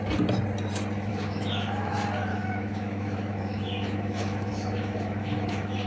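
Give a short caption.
Industrial lockstitch sewing machine's motor humming steadily at idle while fabric is handled.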